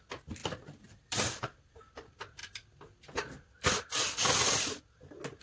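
Plastic end cap of a quartz space heater being worked loose and pulled off by hand: a run of clicks and knocks of plastic against metal, a short scraping rub about a second in, a longer rub of about a second near the end, and a sharp click at the very end.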